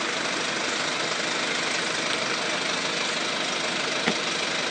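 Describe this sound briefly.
Steady background hum of road vehicles idling while they wait at the level crossing, with a few faint knocks.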